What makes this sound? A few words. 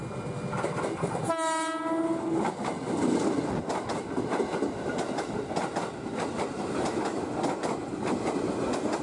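train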